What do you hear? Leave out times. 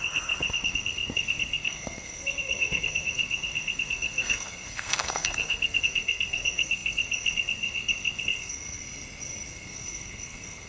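Night-time jungle insects calling.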